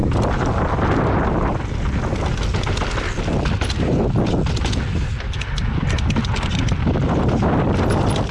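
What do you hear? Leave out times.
Enduro mountain bike rattling and clattering down a rocky dirt trail: knobby tyres crunching over loose stones and roots, with a rapid run of sharp knocks from the bike over the bumps, under a steady rush of wind and tyre noise.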